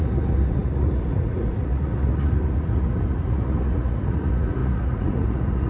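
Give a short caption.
Vintage electric suburban train running steadily along the track, heard from inside the driver's cab.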